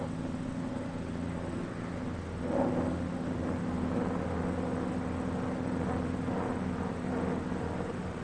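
Radial piston engine of a Grumman F8F Bearcat, a Pratt & Whitney R-2800 Double Wasp, droning steadily in flight.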